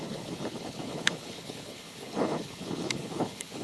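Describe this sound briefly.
Wind buffeting the camera microphone.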